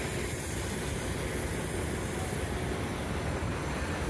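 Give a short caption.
Old farm tractor engine running steadily while driving in a slow parade.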